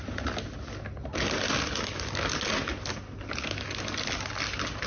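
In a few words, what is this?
plastic bag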